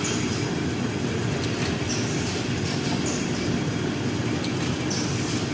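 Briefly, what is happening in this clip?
Wet wipes packing machine running: a steady mechanical clatter.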